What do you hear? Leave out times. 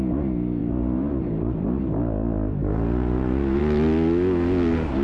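Motocross bike engine heard up close from the rider's onboard camera, its pitch rising and falling as the throttle is worked through the corners.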